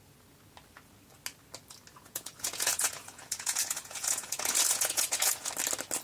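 Snack wrapper crinkling and tearing as it is opened by hand. It starts about two and a half seconds in and goes on in rapid crackles until just before the end.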